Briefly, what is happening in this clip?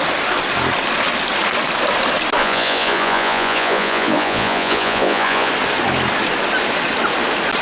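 Shallow river running over stones, a steady rushing hiss.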